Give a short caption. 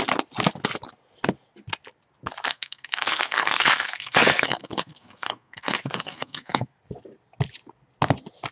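Foil trading-card pack wrappers being torn open and crinkled by hand, in several bursts of crackling with short pauses between.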